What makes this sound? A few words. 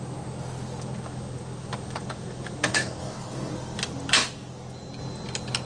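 clicks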